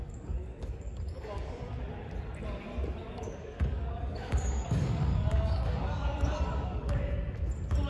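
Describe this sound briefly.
Basketball game sounds in a large gym: the ball bouncing on the hardwood court as it is dribbled, and players' voices calling out, echoing in the hall.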